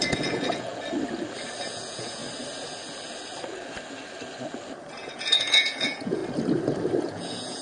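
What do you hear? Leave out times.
A scuba diver breathing through a regulator underwater.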